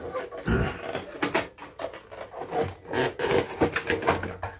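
Paper and cardboard packaging rustling and scraping as an insert is handled and pushed back into a box: irregular rustles and light scrapes, busiest a little past halfway.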